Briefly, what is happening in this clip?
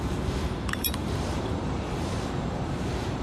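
Sterling silver Zippo lighter's hinged lid clicking open and shut.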